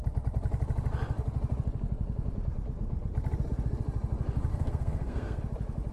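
Royal Enfield Classic 350's single-cylinder engine running while riding, a steady rapid thump of exhaust pulses heard from the saddle.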